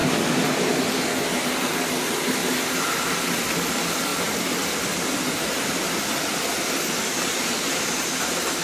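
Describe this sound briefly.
Märklin H0 model trains running on the layout: a steady whir of their small electric motors and wheels rolling on metal track, with a faint steady hum.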